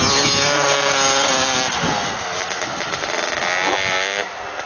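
Motorcycle engine revving hard under load as it drives through deep snow, the pitch easing off slightly, then a stretch of clattering and a second rising rev that cuts off sharply about four and a half seconds in.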